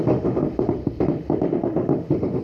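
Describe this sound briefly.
Handheld angle grinder with a diamond disc cutting ceramic floor tile.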